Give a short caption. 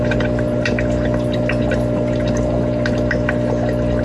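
Aquarium filter running: a steady electrical hum under a faint trickle of water, with a few small drips or bubble pops.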